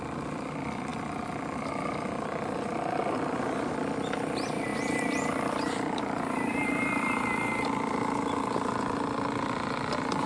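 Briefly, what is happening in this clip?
A model steam launch's Saito steam engine running steadily as the boat cruises on a pond, heard from a distance under a steady outdoor background.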